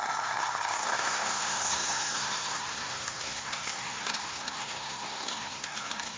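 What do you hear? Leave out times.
Märklin H0 model freight train running on pressed-steel M-track, its wheels giving a steady rolling rattle full of fast clicks over the rail joints, with a steady low hum underneath.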